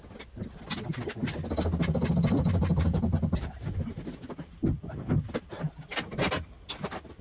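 Scattered clicks, taps and knocks of objects being handled, with a low rumble swelling for a couple of seconds from about one and a half seconds in.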